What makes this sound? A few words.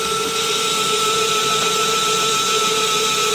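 electric screwdriver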